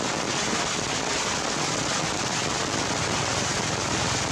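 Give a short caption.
Heavy rain falling steadily, an even, dense hiss.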